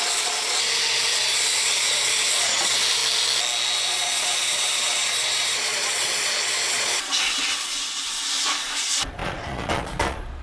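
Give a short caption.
Angle grinder with an abrasive disc running against the aluminium front cover of a BMW X6M engine, lightly grinding down its sealing face.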